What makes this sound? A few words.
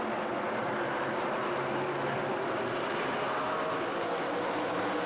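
race trucks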